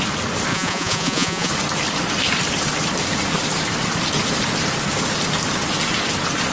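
Steady rain, heard quietly: an even hiss with a fine patter of drops.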